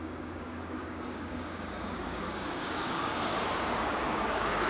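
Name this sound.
truck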